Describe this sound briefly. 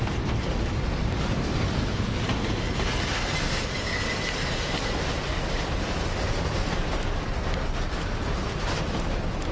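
Double-stack intermodal freight train's container well cars rolling past: a steady, loud rumble of steel wheels on the rails.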